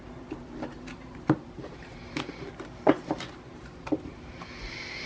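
Tarot cards being handled and laid on a table: scattered light taps and knocks, and a brief swish of cards sliding about four and a half seconds in.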